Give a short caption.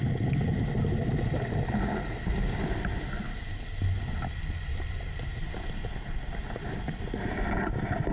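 Scuba diver breathing underwater through a regulator.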